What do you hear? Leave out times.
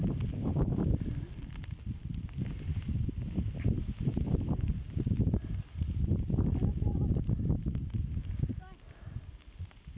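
Footsteps crunching through deep fresh snow, a steady crackle.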